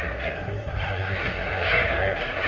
Utena, Lithuania, metalic water tower
abandoned metalic watertower from soviet era. contact microphones placed on its body
Utenos rajono savivaldybė, Utenos apskritis, Lietuva, 18 September 2019